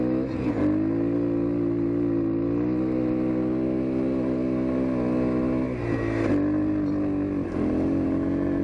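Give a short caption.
Dirt bike engine running under load as the bike is ridden across a bumpy pasture, its pitch climbing and falling with the throttle, with a few sharp drops and re-climbs.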